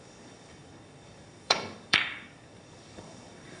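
Snooker shot: a sharp click of the cue tip striking the cue ball, then about half a second later a second crisp click with a brief ring as the cue ball strikes the yellow.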